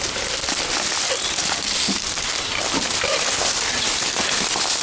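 Footsteps and bodies pushing through dry grass and leaf litter: a steady crunching, crackling rustle made up of many small snaps.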